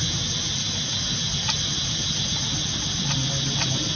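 Steady high-pitched insect chorus over a low rumble, with a few faint ticks.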